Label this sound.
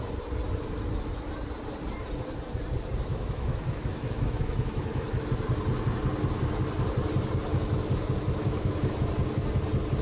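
truck engine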